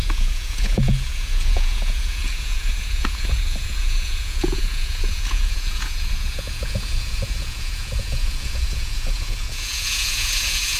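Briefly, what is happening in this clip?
Footsteps knocking on wet creek-bed rocks over a low rumble of noise from a GoPro in its waterproof case.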